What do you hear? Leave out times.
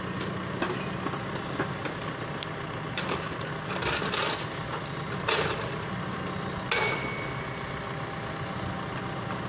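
John Deere 6115M tractor's diesel engine running steadily while it powers a timber trailer's hydraulic crane.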